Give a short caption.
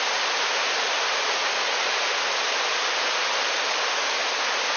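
Two-tiered waterfall pouring in a steady, even rush of water that never breaks or changes.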